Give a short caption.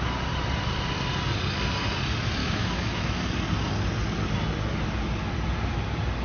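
Street traffic noise: vehicle engines running and passing in a steady rumble.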